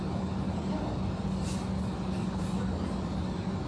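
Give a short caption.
Steady room hum with a constant low drone, with a few small light clicks scattered through it.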